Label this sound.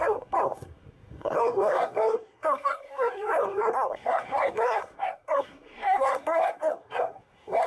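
dog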